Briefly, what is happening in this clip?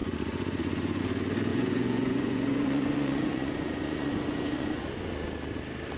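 Adventure motorcycle engine on an off-road ride.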